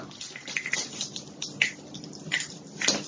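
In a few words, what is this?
paint drips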